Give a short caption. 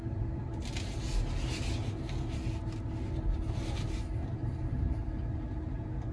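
Road and tyre rumble of a Tesla Model Y Dual Motor driving, heard inside the cabin.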